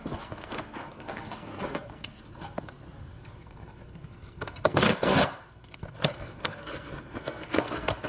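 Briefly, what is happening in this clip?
Frozen-food packaging being handled on a kitchen counter: light rustling, scraping and tapping of a cardboard box and plastic bag.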